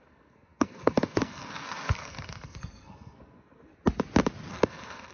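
Aerial fireworks bursting: a quick cluster of sharp bangs about a second in, and another cluster about four seconds in.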